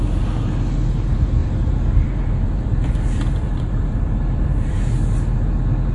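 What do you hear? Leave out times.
Pickup truck's engine idling, a steady low rumble heard from inside the cab with the window down.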